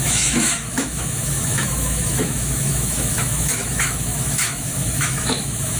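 A person eating noodle soup from a spoon: a few short slurps over a steady low background rumble.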